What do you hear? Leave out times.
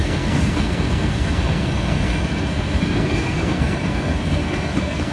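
Cars of a mixed freight train (covered hoppers, tank cars and boxcars) rolling past on steel wheels over the rails.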